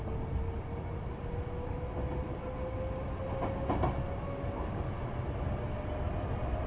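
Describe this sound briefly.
Kintetsu 6020 series electric train running, with a whine from its traction motors and gears rising steadily in pitch as the train picks up speed.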